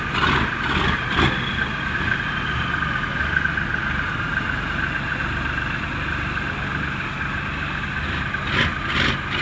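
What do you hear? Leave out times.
Motor torpedo boat's engines idling, with a steady pulsing drone and a whine, as exhaust and cooling water spurt from the hull-side outlets.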